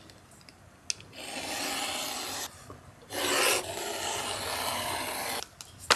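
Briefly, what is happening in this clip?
Leather being cut with a utility knife drawn along a steel ruler: after a couple of brief rustles of the leather sheet being handled.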